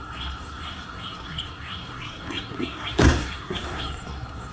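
A bird calling over and over, a short falling chirp about three times a second, over a faint steady high tone. About three seconds in, a single sharp knock cuts in, the loudest sound.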